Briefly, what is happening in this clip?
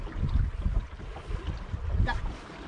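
Wind buffeting the microphone, an uneven low rumble, with a faint wash of water along the hull of a sailboat under way.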